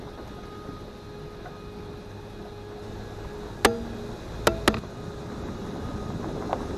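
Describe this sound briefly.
Toyota 4Runner driving a back road, a steady low rumble of engine and tyres. A few small rattles come early.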